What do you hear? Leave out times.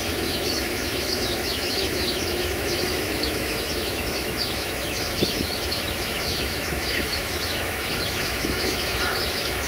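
Steady low drone of a CFR class 060-DA diesel-electric locomotive's Sulzer diesel engine hauling a freight train, with short high chirps of small birds over it.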